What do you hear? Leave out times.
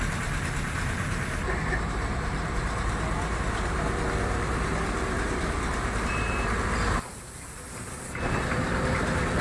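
Diesel engines of Sumitomo hydraulic excavators running steadily under load as they lift an overturned dump truck back onto its wheels.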